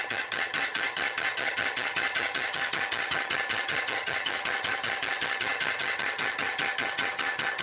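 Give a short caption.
Mechanical blacksmith's power hammer pounding a hot steel blade held in tongs.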